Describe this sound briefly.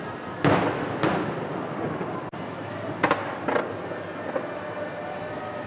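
Aerial firework shells bursting.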